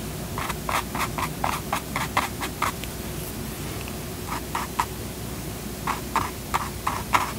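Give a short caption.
A paintbrush scratching acrylic paint onto a canvas in faint runs of short, quick strokes, with brief pauses between the runs.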